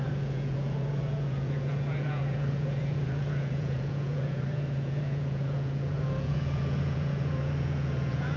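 A steady low hum at an even level, with faint, indistinct voices in the background.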